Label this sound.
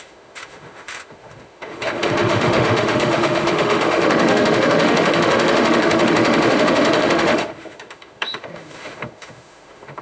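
sewing machine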